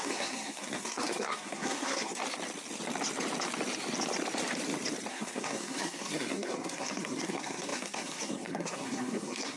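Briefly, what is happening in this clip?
Mountain bike ridden downhill over a rocky trail: tyres rolling over stones, with a continuous rattle and frequent sharp knocks from the bike.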